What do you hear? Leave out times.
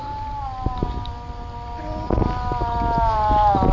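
A voice holding long, steady notes that step up and down in pitch, in three drawn-out stretches.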